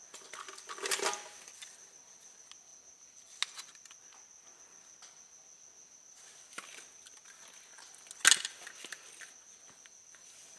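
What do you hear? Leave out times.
Scattered clicks and rustles of wires and alligator-clip test leads being handled and clipped onto an air-conditioner control board.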